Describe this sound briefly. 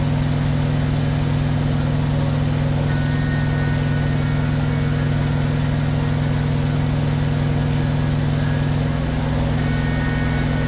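Steady low hum of idling diesel semi-truck engines at a truck-stop fuel island.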